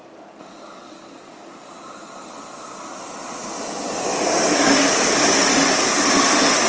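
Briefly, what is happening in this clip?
A train passing through the station.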